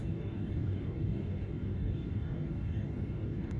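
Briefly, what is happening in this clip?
Twin-engine jet airliner heard from inside the passenger cabin during final approach and the landing roll: a steady rumble of engines and airflow, with several steady whining engine tones above it.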